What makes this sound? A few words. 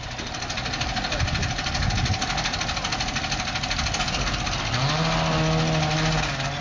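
engine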